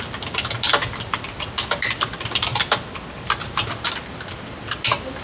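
Typing on a computer keyboard: irregular key clicks in quick runs with short pauses between them.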